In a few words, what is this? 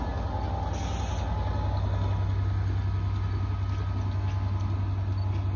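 diesel locomotive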